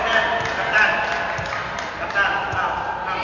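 Voices echoing in an indoor arena, with a few short knocks of a sepak takraw ball bouncing on the court around the middle.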